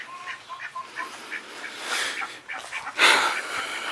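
A bird calling in short, quick notes, about three or four a second, followed by a brief, loud burst of noise about three seconds in.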